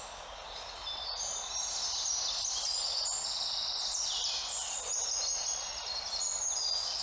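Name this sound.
bird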